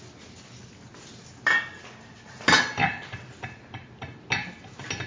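Metal cookware and utensils clattering: a series of sharp clanks and clinks with a brief ring, the loudest about two and a half seconds in, with lighter clinks after.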